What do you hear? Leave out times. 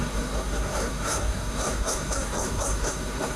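Tachikawa Maru Pen dip-pen nib scratching across paper in short, quick strokes.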